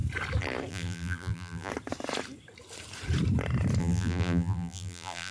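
Water sloshing and swishing as a person wades knee-deep through shallow water, pushing a bamboo-framed push net. Irregular low rumbling bursts run through it, loudest a little past halfway.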